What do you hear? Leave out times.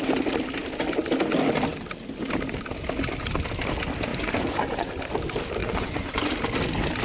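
Mountain bike rolling fast over a rough, rocky trail, heard close from a chest-mounted action camera: a continuous crunch of knobby tyres on stones and gravel, with constant small knocks and rattles from the bike.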